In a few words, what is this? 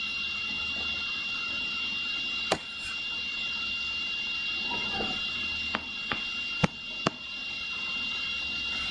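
background noise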